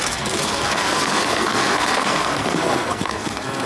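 Ice cubes being tipped from plastic bags into a plastic bucket: irregular clinks and knocks with plastic bag crinkling, over the wash of gentle surf.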